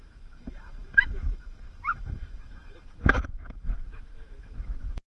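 Dogs giving a few short play barks and yips, the loudest a little past three seconds in.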